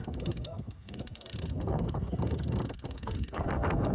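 A fishing reel being cranked while reeling in a hooked fish, giving a rapid run of clicks, over wind buffeting the microphone that grows louder near the end.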